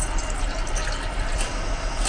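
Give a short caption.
A stainless steel cup handled on a weighing scale's steel platform.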